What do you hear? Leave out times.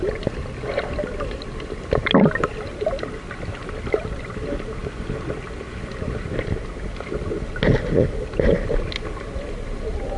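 Muffled water sound heard through an underwater camera held just below the surface: low sloshing and gurgling, broken by four short knocks.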